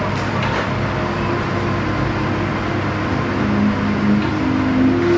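Mini stepper being worked in a steady stepping rhythm over a constant whir of background noise, with a few faint knocks from the steps and, from about halfway, short squeaky tones that change pitch.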